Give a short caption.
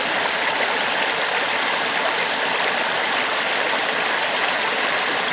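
Small taiga stream flowing, a steady rush of water.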